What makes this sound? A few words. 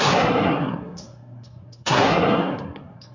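pistol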